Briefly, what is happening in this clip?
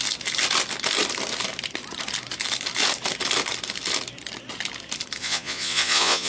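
Foil trading-card pack wrappers crinkling and tearing as packs are opened and the cards handled, in irregular crackly bursts.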